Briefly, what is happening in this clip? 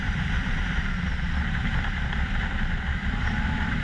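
2014 Ski-Doo MXZ 600 snowmobile running steadily at trail speed, its engine note wavering slightly up and down with the throttle over a continuous low rumble.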